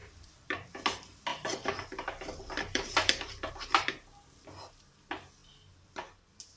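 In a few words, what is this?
kitchenware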